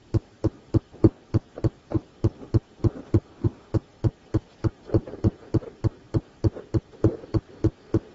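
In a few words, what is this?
clicks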